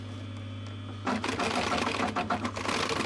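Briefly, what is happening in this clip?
Industrial sewing machine stitching a corner seam through cushion fabric.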